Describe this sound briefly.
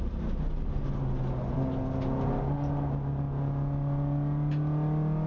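Peugeot 206 S16's 2.0-litre sixteen-valve four-cylinder engine heard from inside the cabin, driven hard on a race track.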